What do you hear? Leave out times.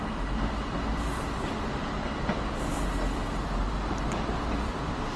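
ÖBB Talent electric multiple unit at the platform, giving a steady low rumble with a hiss over it.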